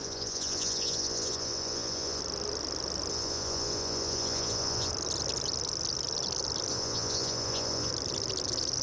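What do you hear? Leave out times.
Common grasshopper warbler (Locustella naevia) reeling.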